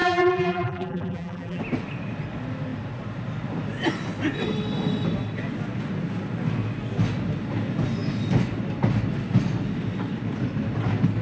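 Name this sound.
train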